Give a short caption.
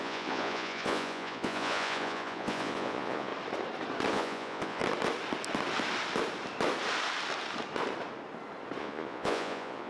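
Fireworks and firecrackers going off in a continuous rapid crackle of pops.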